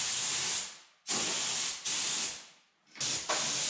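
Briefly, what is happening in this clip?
Gravity-feed compressed-air paint spray gun hissing as it sprays paint, cutting in and out as the trigger is pulled and released.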